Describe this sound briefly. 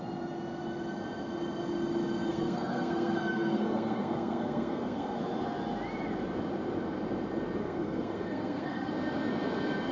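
ČD InterPanter electric multiple unit running into the station past the platform.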